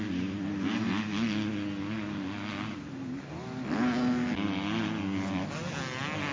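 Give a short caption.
250cc motocross bikes racing on a dirt track, engines revving up hard and dropping off again and again as riders accelerate out of corners and over jumps.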